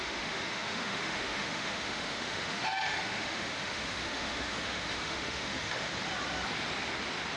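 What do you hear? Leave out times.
Steady rushing noise of fast-flowing floodwater.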